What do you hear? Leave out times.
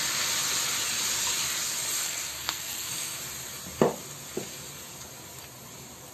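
Onion-and-spice masala sizzling in a hot pan as a little water is poured in and stirred with a wooden spatula.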